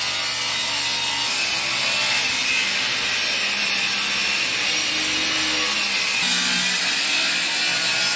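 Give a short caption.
Circular saw running steadily under load, ripping a long cut through the wooden filler along the edge of a painted cabinet to trim it to a scribe line.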